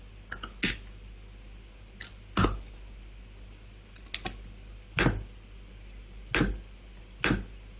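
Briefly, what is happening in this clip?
About a dozen single clicks from a computer keyboard and mouse, spaced irregularly.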